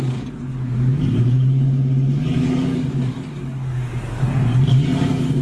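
Rollback tow truck's engine running to drive the winch, its pitch rising and falling several times as the car is pulled up onto the flatbed.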